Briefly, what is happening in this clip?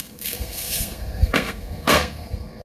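Handling noise as a raw steak is moved about and seasoned on a cutting board: soft rustling and scraping over a low rumble.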